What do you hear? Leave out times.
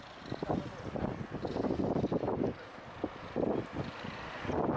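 Roadside street traffic with vehicles going by, in uneven surges with knocks and rumble from a handheld microphone, and indistinct voices in the background.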